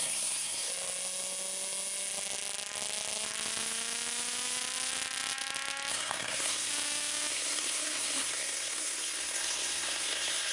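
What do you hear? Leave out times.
Bedini SSG–driven Slayer exciter Tesla coil arcing from its top load to a nearby wire.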